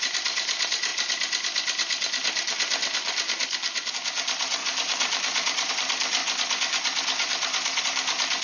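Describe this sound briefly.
Weeden No. 14 toy steam engine running steadily under steam.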